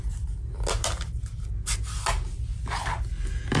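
A few sharp plastic clicks and taps, the strongest about two seconds in, as a stamping ink pad's plastic case is handled and opened.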